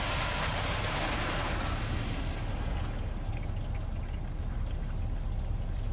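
High-pressure water spray from a Ryko Radius HT touchless car wash hitting the car's windshield, heard from inside the car. The spray stops about two seconds in, leaving water trickling down the glass over a low steady rumble.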